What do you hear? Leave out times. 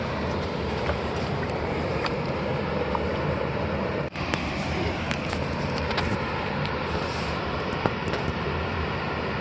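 Steady wind noise on the microphone over a low, steady hum, with a few faint clicks.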